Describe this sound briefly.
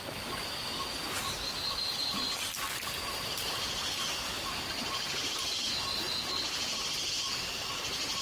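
Chorus of crickets and other insects: a steady high buzz broken into pulsed chirps.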